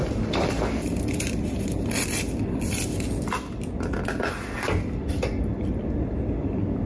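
Handling noises: a backpack being opened and rummaged, then a plastic straw jabbed down through the lid of a plastic juice cup, giving a few sharp clicks and crackles over steady low room noise.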